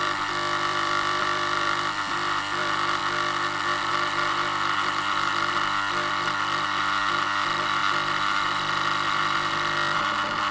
Poznan, Piatkowo district, Mateckiego street - door bell
when the door bell switch is pressed but not released, the door bell makes a wild buzz
Poznań, Poland, 6 October 2012, 16:32